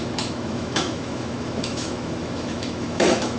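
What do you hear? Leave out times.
Light metallic clicks and clinks of a hand-held Phillips screwdriver and a small screw being worked into a motherboard standoff, the screw failing to thread.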